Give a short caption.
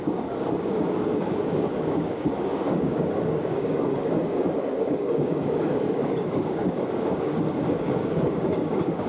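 A rake of Indian Railways express passenger coaches rolling past close by at speed: a steady, loud rumble of wheels on the track with clickety-clack from the rail joints.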